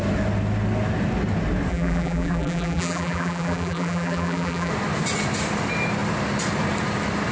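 Bus engine and road noise heard from inside a moving bus. About three seconds in, the sound cuts to a steady engine drone from buses in a covered bus interchange, with a few clicks and one short beep.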